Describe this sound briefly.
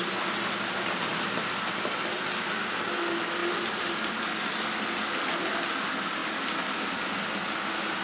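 00 gauge model trains running: the steady whir of small electric motors with the rumble and clatter of wheels on the track, a faint hum wavering in pitch throughout.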